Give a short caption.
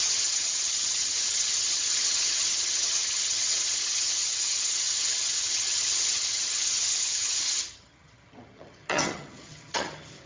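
Compressed-air blow nozzle held against a steel body panel, hissing steadily to cool a freshly heat-shrunk spot.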